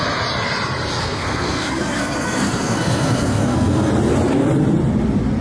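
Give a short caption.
Airliners on approach passing low overhead, one after another.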